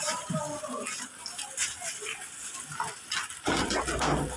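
Pigeons and chickens feeding on a straw-covered floor: light pecking and rustling with a few short, soft bird calls, then a louder rustle lasting about a second near the end.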